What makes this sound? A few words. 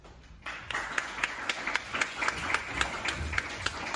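applause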